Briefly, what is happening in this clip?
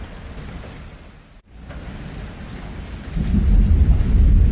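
Steady heavy rain with thunder.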